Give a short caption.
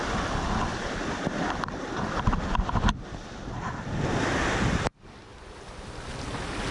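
Sea waves washing against coastal rocks, with wind buffeting the camera microphone.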